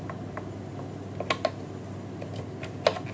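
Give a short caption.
A dozen or so irregular sharp clicks and taps of hard plastic being handled, over a steady low hum.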